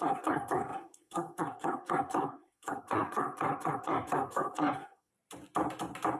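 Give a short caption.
Kitchen knife chopping a red onion on a wooden cutting board.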